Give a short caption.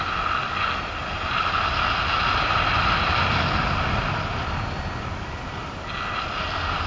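Airflow rushing past a camera on a paragliding harness in flight, with a low buffeting rumble.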